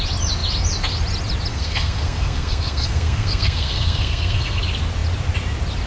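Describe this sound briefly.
Birds chirping, with short high calls and quick trills coming in several runs, over a steady low outdoor rumble.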